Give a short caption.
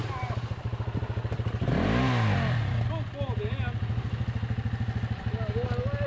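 Two-stroke enduro dirt bike engine running under changing throttle.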